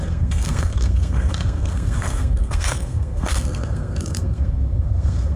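Footsteps crunching over dry grass and leaves, faint and irregular, as the person filming walks up to the porch.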